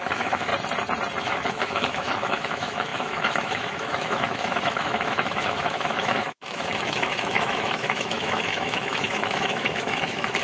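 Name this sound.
simmering food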